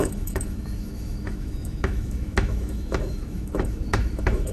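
Chalk tapping and scraping on a chalkboard during writing: a string of irregular sharp ticks, about two a second, over a faint steady hum.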